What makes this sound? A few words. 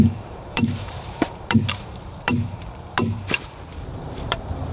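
axe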